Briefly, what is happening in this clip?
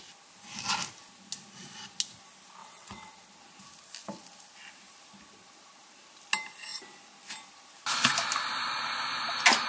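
Kitchen clatter of dishes and utensils, scattered knocks and clicks.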